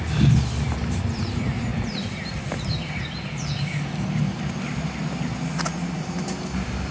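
Outdoor street background: a steady low rumble with a dull thump about half a second in, and a few faint, short, falling bird chirps in the first half.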